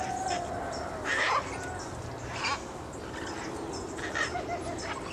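Birds calling: a held whistle at the start, a harsh, caw-like squawk about a second in, then a few more calls and scattered short chirps.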